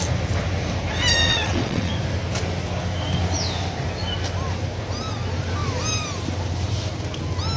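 A tabby kitten mewing over and over in short, high-pitched calls, a second or so apart, with a steady low hum underneath.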